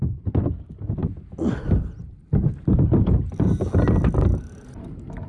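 White braided boat rope being pulled in and gathered into coils by hand, with an irregular run of knocks and scrapes against the boat, busiest about halfway through.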